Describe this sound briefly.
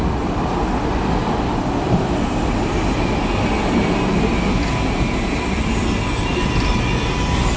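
Hong Kong double-decker electric tram running along its tracks, heard from on board.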